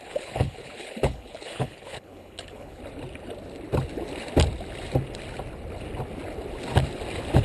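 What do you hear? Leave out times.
Creek water rushing and splashing around a kayak's bow as it runs a choppy riffle, with frequent short knocks and slaps of water against the hull and camera.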